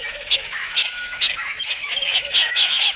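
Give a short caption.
A chorus of many birds chirping and calling.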